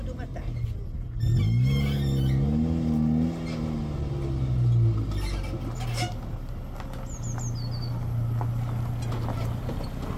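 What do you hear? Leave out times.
Small pickup truck engine starting.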